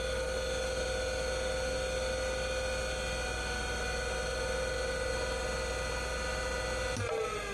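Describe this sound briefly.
IBM WDA-L42 40MB 3.5-inch 3600 rpm IDE hard drive running with a steady spindle whine.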